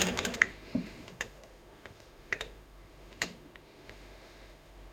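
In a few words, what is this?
lathe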